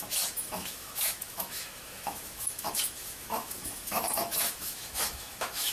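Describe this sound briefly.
A small dog and a ferret play-wrestling on a fabric couch.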